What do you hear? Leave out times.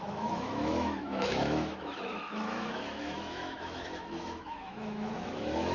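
A car doing donuts: the engine revs up and down again and again while the rear tires squeal without a break as they spin and slide.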